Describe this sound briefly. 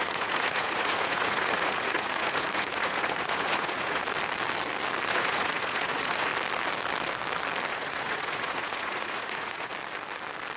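Rain falling on a tent, heard from inside.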